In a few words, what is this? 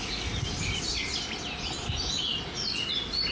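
bird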